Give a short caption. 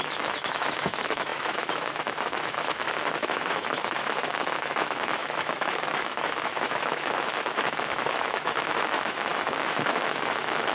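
Steady rain heard from inside a hunting blind.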